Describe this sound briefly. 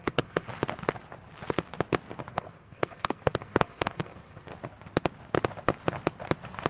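Fireworks display.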